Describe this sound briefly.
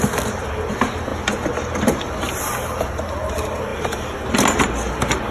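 Plastic battery tray being fitted into a car's engine bay by hand, with tools handled nearby: scattered knocks and clicks over a low steady hum.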